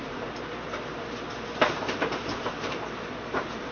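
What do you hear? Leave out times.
Rummaging through belongings.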